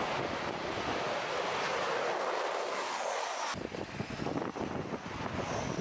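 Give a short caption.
F/A-18F Super Hornet jet engines running on a carrier flight deck: a loud, continuous rushing noise that changes abruptly at several cuts.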